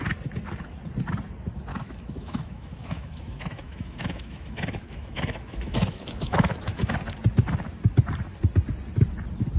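A horse's hooves cantering on a chip-surfaced arena, a rolling run of muffled hoofbeats that grows louder from about six seconds in.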